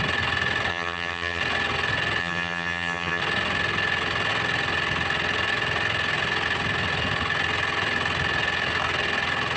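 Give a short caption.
Small engine aboard an outrigger fishing boat running steadily at an even speed, with a constant high-pitched whine.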